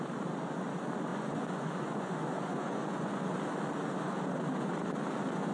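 Steady hiss of an old 1940s film soundtrack, even throughout, with no distinct sound events.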